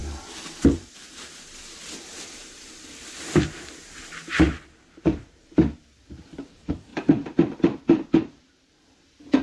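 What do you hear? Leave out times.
Handling noise of a grease-coated plastic bucket with a wire handle being picked up and moved: a string of knocks, clatters and scrapes.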